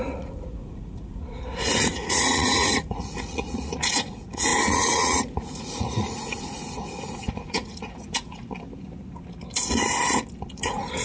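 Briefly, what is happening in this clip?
A person chewing and slurping instant cup ramen noodles close to the microphone: irregular wet mouth clicks, with a few longer slurping bursts.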